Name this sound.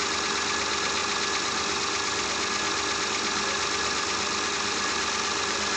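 car engine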